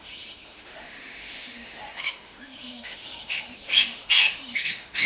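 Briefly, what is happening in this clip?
Pet birds chirping and squawking in short, sharp, irregular calls.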